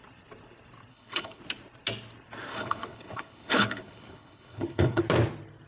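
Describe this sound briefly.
Scattered light clicks and knocks as a laser module is lifted off and fitted onto the laser head carriage of a Creality Falcon A1 Pro laser engraver.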